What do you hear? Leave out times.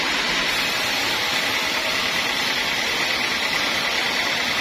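Horizontal band sawmill running and sawing lengthwise through a hardwood acacia log: a steady, even cutting noise with a constant high-pitched tone.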